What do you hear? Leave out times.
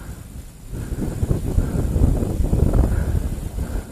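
Wind rumbling on an outdoor camera microphone with rustling handling noise.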